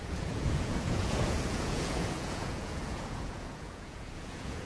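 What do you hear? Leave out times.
Ocean surf.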